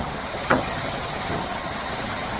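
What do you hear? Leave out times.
Steam hissing steadily from a PKP class Ol49 steam locomotive.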